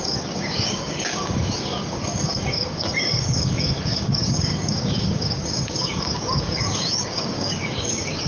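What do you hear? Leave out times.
Outdoor ambience of insects chirping in a steady pulsing rhythm.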